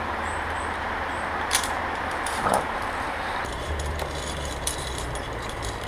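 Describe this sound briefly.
Via ferrata climbing gear clinking.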